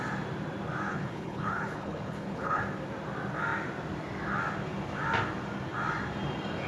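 A bird calling over and over, about nine short calls spaced just under a second apart.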